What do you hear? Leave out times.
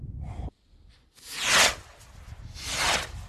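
Fireworks rockets from a Nico Rocket Rallye assortment launched one after another, each rising with a rushing whoosh and bursting with a sharp bang that echoes away.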